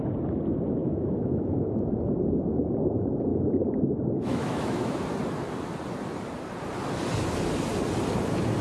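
Muffled underwater rumble of churning surf, which cuts off abruptly about four seconds in to the open hiss of ocean waves at the surface. A low steady hum starts near the end.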